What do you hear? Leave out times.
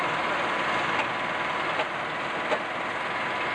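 Diesel engine of heavy construction machinery running steadily at idle.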